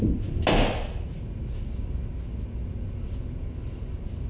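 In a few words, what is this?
sword strike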